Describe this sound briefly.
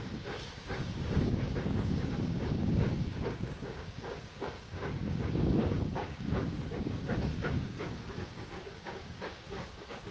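Steam locomotive approaching under steam.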